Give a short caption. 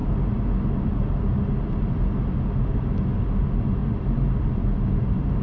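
A car driving at steady speed: a continuous low rumble of tyres on the road and the engine, with no change in pace.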